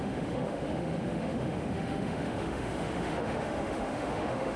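Open-air tourist rail cart running along the old track, a steady, unbroken running noise of wheels on rails and drive. It passes from the open cutting into a stone-lined tunnel.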